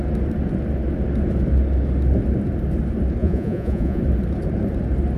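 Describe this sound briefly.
Steady low engine and road rumble heard from inside a moving bus cruising on a highway.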